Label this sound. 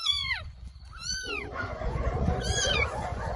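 kitten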